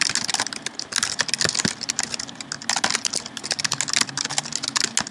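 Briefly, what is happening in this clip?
Typing on a computer keyboard.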